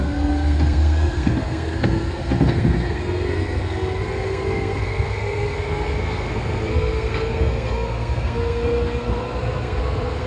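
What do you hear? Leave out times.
Seibu old 2000 series electric train pulling away and accelerating.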